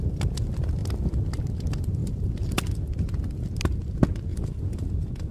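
Wood fire in a fireplace crackling, with irregular sharp pops, a few louder than the rest, over a steady low rumble.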